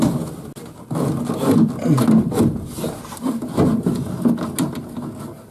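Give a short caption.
A new Fasco A170 draft inducer blower's plastic housing being shifted and pressed into place against the furnace. Irregular rubbing, scraping and knocking.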